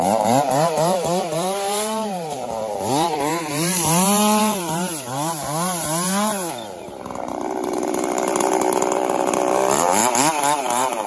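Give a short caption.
Chainsaw cutting into a large pine log.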